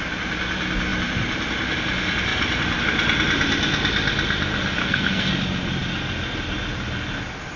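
A passing motor vehicle: engine and road sound that swells to its loudest about halfway through, then fades away.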